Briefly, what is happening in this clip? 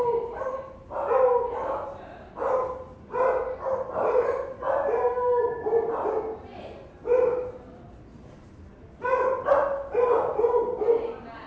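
A dog left alone in the room vocalising in a long series of pitched yelps and barks.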